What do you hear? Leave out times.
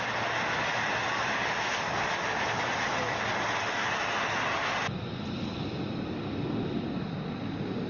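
Jet aircraft engine noise: a steady, loud rush with a thin high whine.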